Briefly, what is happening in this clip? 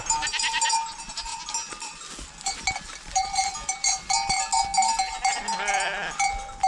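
Sheep and goats bleating, several separate calls spread apart, over the faint steady tinkle of bells on the flock.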